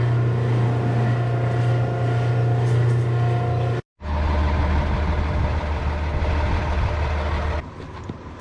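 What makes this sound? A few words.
truck engine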